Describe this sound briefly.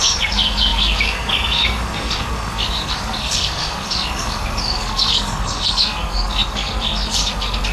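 Small songbirds chirping and singing, many short high notes overlapping with no break. A faint low rumble sits underneath.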